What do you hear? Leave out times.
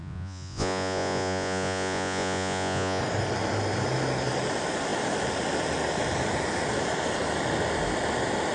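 Handheld gas soldering torch burning at full heat with a loud, steady rushing hiss, heating a half-inch copper pipe joint for soldering.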